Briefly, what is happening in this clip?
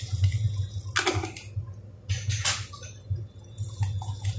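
Vegetables cooking in a little water in a stainless steel wok over high heat: a steady bubbling sizzle over a low rumble, with a few louder hissing bursts.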